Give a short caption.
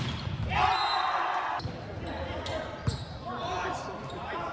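Volleyball rally in a large gym: the ball is struck again and again and hits the hardwood floor, and players shout calls and cheer in bursts. The hall makes it all echo.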